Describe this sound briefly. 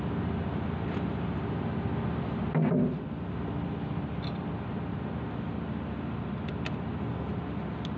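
Steady hum of a running engine, with a few loud metal knocks and clatters from an alternator being taken apart by hand and with a screwdriver.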